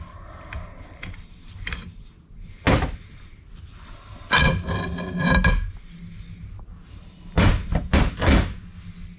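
Steel parts of a John Deere 310D backhoe's hydraulic cylinder being handled: the piston and gland are slid off the piston rod, with several sharp metal knocks and a ringing metal clatter about four and a half seconds in.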